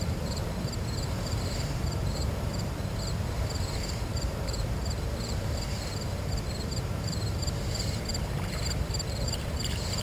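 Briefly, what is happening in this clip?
Insects chirping in a fast, regular rhythm, high-pitched and even, over a low steady rumble.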